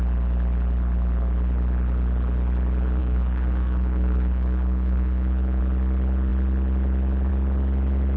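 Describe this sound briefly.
Volvo FMX 440 truck's six-cylinder diesel engine running under load, its pitch slowly rising while the rig moves.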